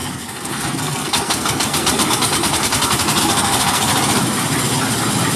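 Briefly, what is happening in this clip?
Kirloskar 15 HP diesel engine running with a rapid, even chug.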